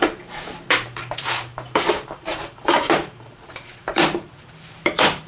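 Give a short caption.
Mallet tapping plywood pieces together on a workbench.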